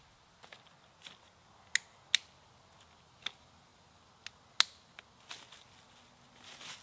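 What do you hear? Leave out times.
Snap-on Chair Buddies feet clicking into place on the legs of a Helinox Zero camp chair.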